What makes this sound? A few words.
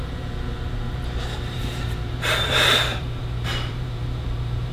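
breathing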